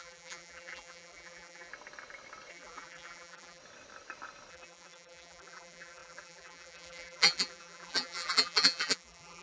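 Camp cookware clinking: a run of faint ticks and crackles, then several sharp clinks about seven to nine seconds in.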